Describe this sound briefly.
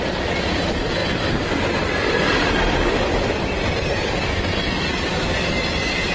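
Cars of a passing mixed freight train rolling by close at steady speed: a continuous rumble and clatter of steel wheels on the rails, with a faint high squeal from the wheels.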